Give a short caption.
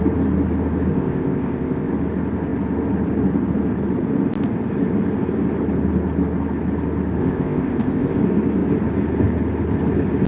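Steady low drone inside a car's cabin while it cruises on a highway: tyre and engine noise holding an even pace.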